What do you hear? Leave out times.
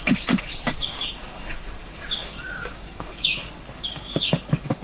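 Birds chirping over quick, repeated scraping strokes in sandy soil as a bamboo stick and bare hands dig and smooth the ground.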